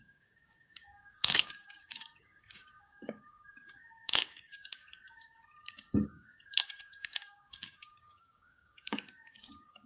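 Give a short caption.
Thin flakes of soap crunching and crackling as hands squeeze them and rake through the pile.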